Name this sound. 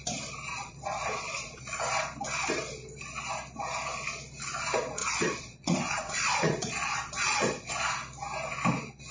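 spoon in pot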